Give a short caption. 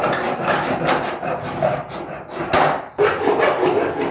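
Hand shears cutting a thin steel sheet.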